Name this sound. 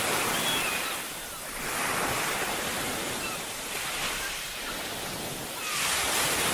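ocean waves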